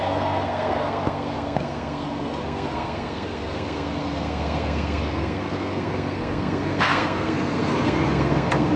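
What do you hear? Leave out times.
Steam-heated mawa (khoa) making machine running: a stainless steel pan turning under spring-loaded scrapers that scrape the thickening milk against the metal, with a steady motor hum and a faint steady whine.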